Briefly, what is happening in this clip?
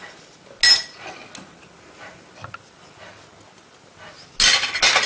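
Ceramic spoons clinking against a ceramic plate and being set down as spices are tipped into flour: a handful of sharp clinks.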